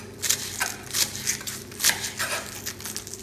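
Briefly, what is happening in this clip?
Kitchen knife chopping spring onions on a wooden cutting board.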